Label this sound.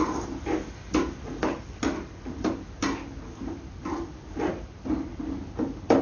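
stirring spoon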